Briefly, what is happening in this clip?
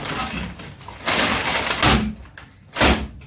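Thick brown kraft-paper wrapping crinkling and being yanked at by hand in a struggle to tear it open.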